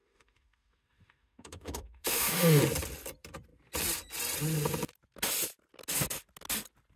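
A small driver backing out the 7 mm screws that hold the metal top radio bracket in place: several short bursts of tool noise with brief pauses between them, starting about one and a half seconds in.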